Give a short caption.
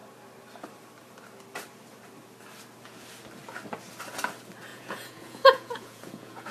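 A Havanese puppy playing with and tearing toilet paper on a wooden floor.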